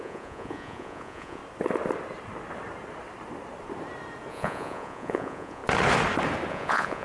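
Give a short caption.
Fireworks going off.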